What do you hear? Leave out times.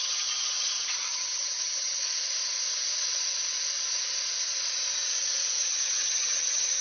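Clarke 100-litre silent air compressor running its first run-in with the air outlet fully open: a steady hiss of air blowing straight out, with the motor itself very quiet.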